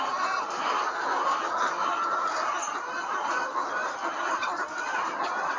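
A large flock of caged hens clucking together: a dense, steady chorus of many overlapping calls.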